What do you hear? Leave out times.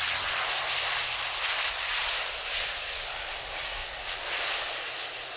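Wings Air ATR 72-600's twin turboprop engines and propellers during the landing roll after touchdown.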